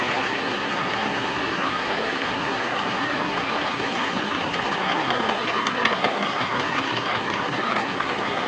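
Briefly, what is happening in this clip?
Fordson Dexta tractor's three-cylinder diesel engine running steadily under load as it pulls a two-furrow plough, with a light regular clatter.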